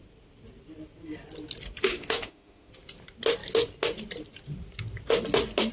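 A plastic body mist spray bottle and its cap being handled: small groups of short soft clicks, a couple about two seconds in, a few more a second and a half later, and a quicker run of four or five near the end.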